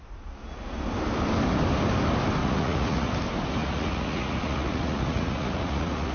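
Shinkansen bullet train passing through a station at high speed without stopping, on rain-soaked track. A rushing noise swells up about half a second in, holds steady for about five seconds as the cars go by, and fades away near the end.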